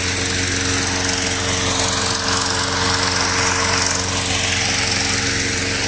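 Petrol-engined inflator fan running steadily at a constant speed, blowing air into a hot air balloon envelope during cold inflation: a loud engine hum under a broad rush of moving air.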